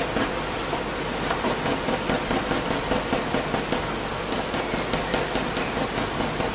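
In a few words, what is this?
pencil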